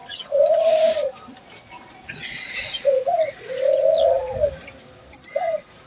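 Chickens making soft, drawn-out calls while feeding, about seven in a row, some short and some held for most of a second. Faint rustling of bread crumbs and plastic bags being handled comes in twice.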